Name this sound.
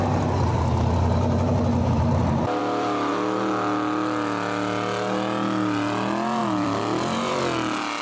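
buggy engine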